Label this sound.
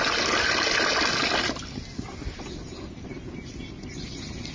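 pouring water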